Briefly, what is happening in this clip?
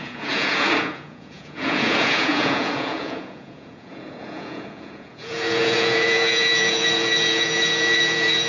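A plywood crosscut-sled base is slid back and forth over a table saw's top.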